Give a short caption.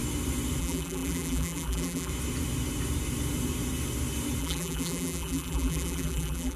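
Bathroom sink faucet running a thin stream of water into the basin, a steady splashing hiss.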